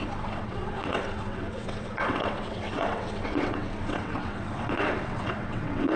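Close-miked chewing of a thin, brittle tan piece: about seven short, sharp crunches, irregularly spaced, the loudest two near the end. A steady low hum runs underneath.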